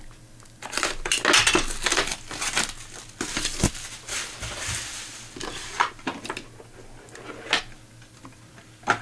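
Cardboard box being opened by hand: rustling, scraping and crinkling of the sealed Hit Parade graded-card box and its lid, with a dull knock about three and a half seconds in and a few light taps after.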